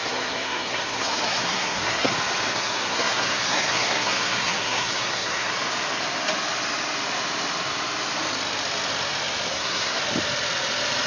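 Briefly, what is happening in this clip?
Diesel tractor engines running hard under a heavy pulling load, getting steadily louder. The Massey Ferguson 9500 is straining hard enough to lift its front wheels.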